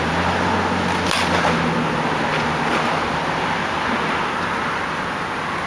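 A 27.5 oz USSSA slowpitch softball bat hitting a pitched softball: one sharp, loud crack about one and a half seconds in, followed a moment later by a fainter knock.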